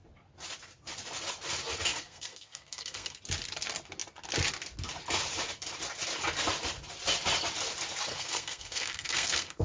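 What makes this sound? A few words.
plastic bag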